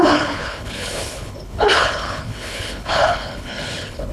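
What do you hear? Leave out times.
A woman breathing hard and gasping during a workout.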